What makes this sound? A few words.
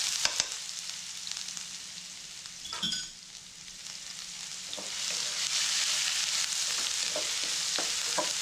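frying food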